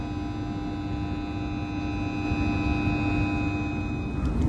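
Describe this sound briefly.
Steady electrical hum with several held tones from a JR East E531-series electric train standing at a platform.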